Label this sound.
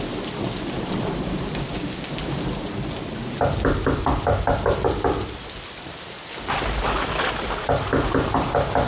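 rain, door knocking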